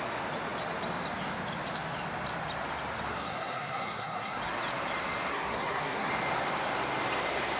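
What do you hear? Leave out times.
Twin General Electric GE90 turbofans of a Boeing 777-200LR at takeoff thrust: a steady, loud jet noise as the airliner runs down the runway.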